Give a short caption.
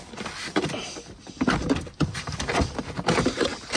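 Irregular knocking, clicking and rustling from hands working car interior trim and seatbelt hardware.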